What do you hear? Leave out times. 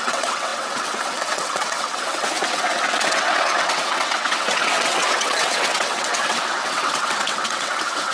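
Miniature railway train in motion behind a model electric locomotive.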